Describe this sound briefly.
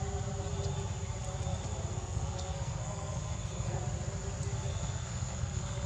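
Steady outdoor background rumble, strongest in the low range, with a constant thin high-pitched whine above it and a few faint ticks; no monkey calls stand out.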